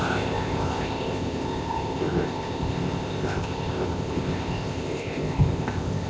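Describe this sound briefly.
Alstom Movia R151 metro train heard from inside the car while running between stations: a steady low rumble of wheels on rail with a steady high whine above it, and a few brief clicks.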